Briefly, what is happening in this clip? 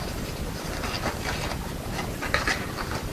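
Cardstock rustling and creasing in a few short bursts as a paper gift box is folded by hand, over a steady low background hum.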